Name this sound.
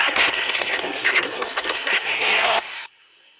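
breathing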